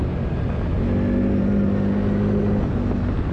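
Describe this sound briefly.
Quad bike (ATV) engine running under throttle while being ridden.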